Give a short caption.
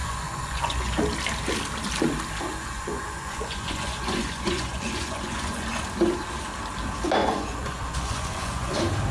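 Liquid dye splashing and sloshing as it is poured through a strainer and swirled in a large steel pot, with scattered knocks and clinks.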